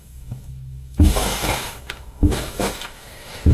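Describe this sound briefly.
Steam iron pressed onto damp cheesecloth to steam felted wool.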